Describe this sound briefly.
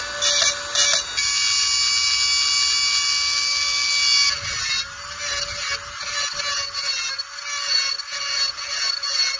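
A few light clicks and scrapes.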